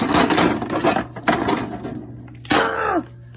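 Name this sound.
action figures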